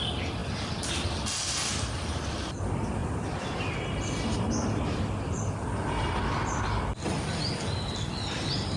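Outdoor ambience: a steady low background rumble with small birds chirping, and a short loud hiss about one and a half seconds in.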